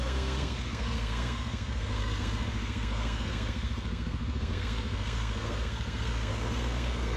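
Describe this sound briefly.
Honda XR250 Tornado dirt bike's single-cylinder four-stroke engine pulling at low revs up a steep rocky climb.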